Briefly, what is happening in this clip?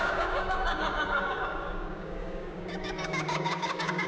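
A high, cackling laugh with rapid pulses, rising in pitch, heard several times over a low droning score.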